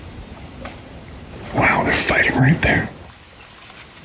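A person whispering a few words, for about a second and a half, starting about two seconds in. Low outdoor background before and after.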